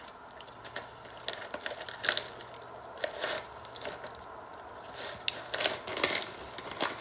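A plastic snack wrapper crinkling and rustling in the hand in short, scattered bursts, with quiet chewing of puffed cookies.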